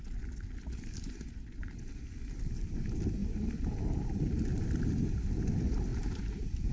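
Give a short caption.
Mountain bike descending a rough trail: wind buffeting the camera microphone as a steady low rumble, with tyre noise and scattered knocks and rattles from the bike.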